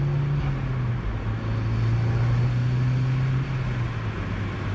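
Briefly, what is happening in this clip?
Mk6 Volkswagen Golf R's turbocharged 2.0-litre four-cylinder, fitted with an ECS Luft-Technik cold air intake, pulling gently through the gears, heard inside the cabin with the window down. The engine note climbs in several pulls over steady road and wind noise.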